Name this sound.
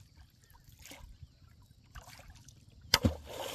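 fish splashing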